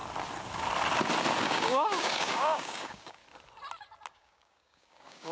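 A snowboard rushing through deep powder snow, ending as the rider goes down into the snow about two seconds in, with two short yelps. After a brief lull, a person lets out a drawn-out cry near the end.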